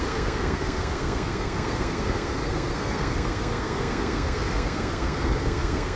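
Floodwater released through dam floodgates opened to 12 feet, crashing into churning whitewater below: a steady, deep rush of water.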